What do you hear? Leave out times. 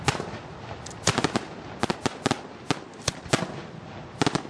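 Daytime aerial fireworks.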